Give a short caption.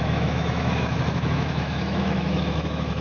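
Sonalika DI-50 RX tractor's diesel engine running steadily under load while its rear-mounted rotary tiller churns the soil.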